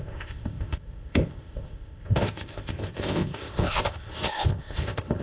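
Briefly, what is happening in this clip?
Overhead deck hatches on a sailboat being unlatched and pushed open. Latch handles click a few times.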